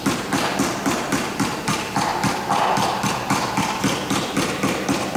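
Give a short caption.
Hand hammer blows on metal.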